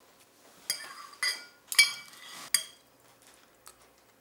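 Cutlery clinking against a china plate: four sharp clinks, each with a short ring, while a pancake is cut and eaten.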